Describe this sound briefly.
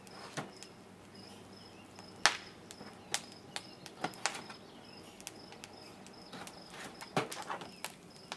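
Wood fire crackling in the firebox of a wood-fired pottery kiln: irregular sharp pops and snaps.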